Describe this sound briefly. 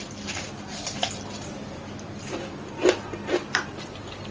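Crispy fried chicken being handled on a ceramic plate.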